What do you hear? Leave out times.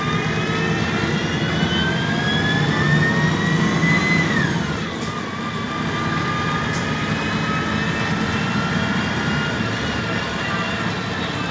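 MAN Lion's City G CNG articulated bus's natural-gas engine and Voith automatic gearbox under way, under a steady low engine drone.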